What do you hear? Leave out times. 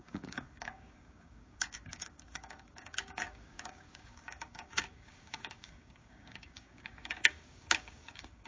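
Irregular small clicks and scrapes of a screwdriver tightening a small screw into a plastic film-sensor housing on a cup sealer's sheet-metal panel.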